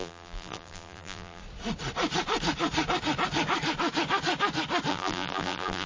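Small hand pruning saw cutting through a eucalyptus branch held on a rock. After a couple of quiet seconds of setting up, the sawing starts and runs in quick, even strokes that grow louder.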